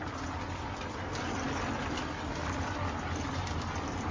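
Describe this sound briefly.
Small electric motor of a homemade miniature concrete mixer running and turning its drum, a steady mechanical whir with a rattle of clicks.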